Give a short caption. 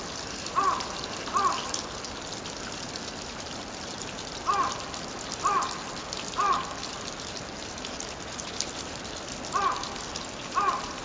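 Snowmelt dripping and trickling from the eaves of a snow-laden thatched roof: a steady fine patter of drops, with short pitched notes that come in groups of two or three.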